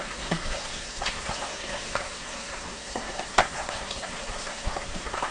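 Hot oil sizzling and bubbling in a frying pan around chicken drumsticks being shallow-fried, with many scattered crackles and sharp pops.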